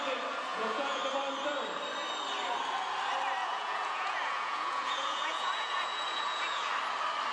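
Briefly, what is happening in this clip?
Spectators cheering and shouting for the swimmers during a backstroke race, a dense crowd of voices in a reverberant indoor pool hall.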